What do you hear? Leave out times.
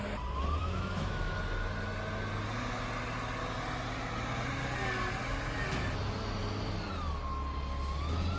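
Diesel engine of a heavy wheel loader working under load and revving up and down, with a high whine that rises and falls along with it.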